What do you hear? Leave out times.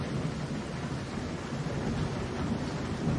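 Steady heavy rain.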